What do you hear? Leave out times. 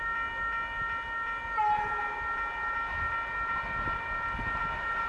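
A CP Alfa Pendular tilting train's horn sounds one long, steady note as the train approaches.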